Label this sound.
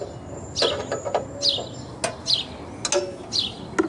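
bird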